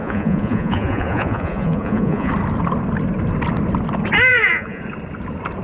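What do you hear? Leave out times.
Seawater washing and lapping around a camera held at the surface.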